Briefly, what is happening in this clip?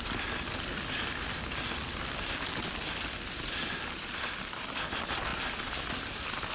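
Mountain bike riding downhill on a leaf-strewn, rocky trail: tyres crunching over dry leaves and loose stones, with the bike clattering over the rocks and wind rushing on the microphone.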